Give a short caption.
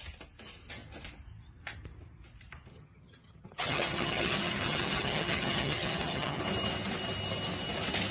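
Cordless drill spinning a rotary brush rod inside a lint-clogged dryer vent: a steady rushing whine with a thin high tone.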